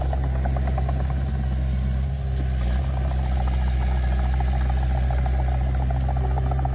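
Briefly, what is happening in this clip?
Diesel engine of a Komatsu D21P crawler bulldozer running steadily under load while it pushes dirt, with the tracks rattling.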